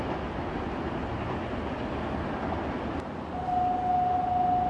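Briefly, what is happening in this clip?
Nankai electric train passing through a station at speed.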